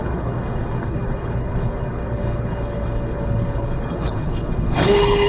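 Car driving with a steady low road and engine rumble, heard from inside the car. About four and a half seconds in, a car horn sounds once for under a second.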